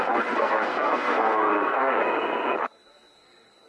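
Talk heard through the aircraft's radio and intercom, thin with no low end, cutting off suddenly about three seconds in to near silence.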